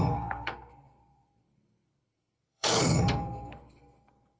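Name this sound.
pistol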